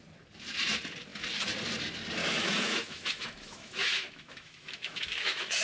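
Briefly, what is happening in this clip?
Cattle feed pellets being scooped and handled with a plastic bucket.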